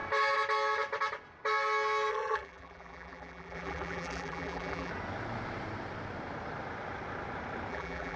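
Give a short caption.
Semi-truck air horns sounding in long blasts of several pitches at once, broken off and restarted, over the diesel engines of the passing tractor units.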